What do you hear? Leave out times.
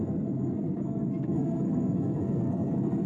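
Steady engine and rotor noise of a military helicopter heard from on board, even and unbroken.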